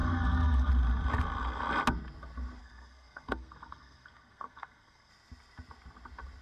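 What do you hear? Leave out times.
Rad Power electric bike's hub motor whining over wind rumble on the bike-mounted microphone, the whine falling in pitch as the bike slows.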